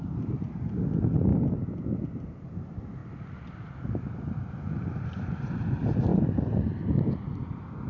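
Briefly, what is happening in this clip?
Steady engine and tyre noise heard inside a moving car. After a cut, vehicles drive past outside, the sound swelling and fading as they go by.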